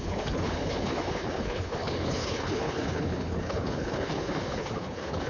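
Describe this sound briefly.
MBTA diesel-hauled commuter train with bilevel coaches passing close by at about 40 mph: a steady loud rush of wheels on rail with clickety-clack over the rail joints.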